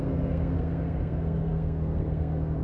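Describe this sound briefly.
Honda XRE 300 Rally's single-cylinder engine on the overrun, its note falling steadily as the bike slows, heard from the saddle with wind rush.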